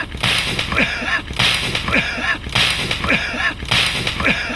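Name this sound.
sound loop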